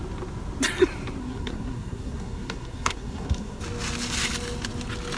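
Soft chewing and mouth sounds of someone eating spaghetti with meat sauce, with a few small clicks, the sharpest about a second in.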